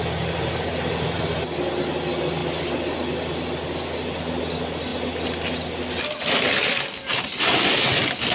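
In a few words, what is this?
paper rustling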